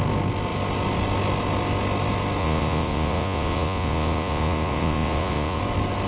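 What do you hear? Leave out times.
Motorcycle engine running steadily at a constant cruising speed, with wind and road noise.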